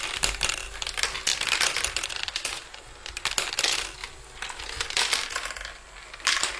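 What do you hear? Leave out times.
Marbles rolling and clattering through a plastic marble run: a dense, continuous rattle of clicks and small knocks as they run along the tracks and drop through the tubes.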